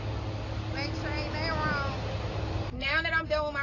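Steady low rumble of an idling semi-truck diesel engine, with a faint steady hum, under a woman's voice. About three seconds in it cuts off abruptly as close speech takes over.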